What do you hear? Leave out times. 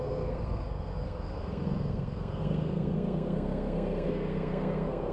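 Yamaha XMAX maxi-scooter's single-cylinder engine running at road speed, its pitch shifting up and down a little with the throttle, over a steady rush of wind and road noise.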